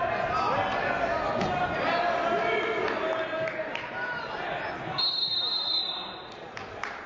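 Shouting from spectators and coaches in a gym during a wrestling takedown, then a referee's whistle blown once, about five seconds in, for just over a second to stop the action. Scattered sharp knocks follow.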